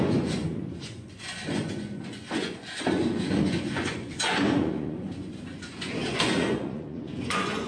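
Steel rotisserie leg of 2x3 square tubing being slid together, metal scraping and clanking against metal in a series of rough bursts about every second or so.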